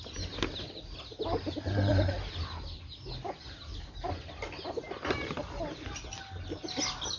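Chickens clucking on and off, with light rustles and knocks from a root ball of soil being set into a plastic polybag.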